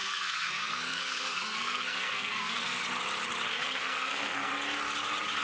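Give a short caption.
Drift cars sliding sideways, their tyres squealing without a break while the engines rev up and down over and over; one is a BMW E30 with a 4.4-litre V8 swap.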